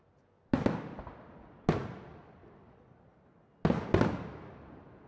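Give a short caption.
Aerial firework shells bursting in a professional display.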